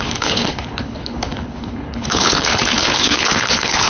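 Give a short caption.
Crinkling of a foil bag of Cool Ranch Doritos being handled and opened.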